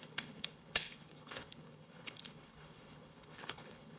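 Clear adhesive tape being pulled off its roll and torn off in short ripping bursts, the loudest just after the start and about half a second in, with softer crackles as it is pressed onto paper squares.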